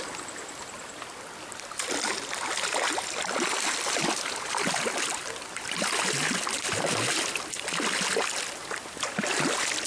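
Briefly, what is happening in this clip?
Hooked lake trout thrashing at the surface, splashing in bursts.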